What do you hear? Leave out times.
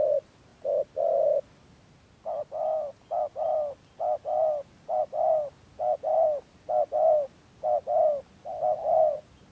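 Spotted dove cooing in quick runs of short, repeated bowing coos, one after another.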